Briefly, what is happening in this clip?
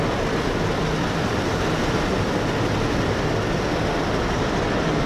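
Loud, steady drone of a B-17 bomber's four Wright R-1820 Cyclone radial engines in cruise flight, heard from inside the fuselage together with a rush of air.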